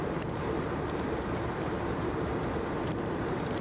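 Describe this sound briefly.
Steady cabin noise of an Airbus A320-200 in flight: an even roar of airflow and engines with a low hum underneath, unchanging throughout.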